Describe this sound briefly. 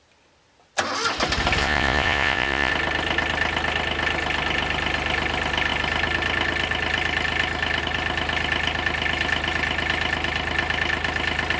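Kioti LB1914 compact tractor's diesel engine starting: a couple of clicks.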